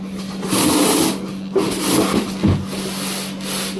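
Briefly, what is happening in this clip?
Cardboard box and packing being handled and opened: rubbing and scraping with several knocks.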